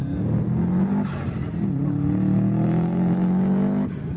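Turbocharged flat-four engine of a first-generation Subaru Impreza race car at full throttle as it passes, its note climbing through the gears. Each upshift, about a second in and again near the end, brings a short break in the note and a brief high, falling whistle.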